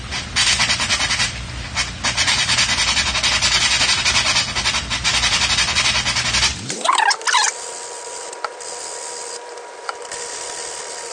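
Coarse 120–140 grit sandpaper rubbed by hand in quick back-and-forth strokes on the inside of a plastic dome, scuffing the surface to give the glue some teeth. The strokes stop about six and a half seconds in.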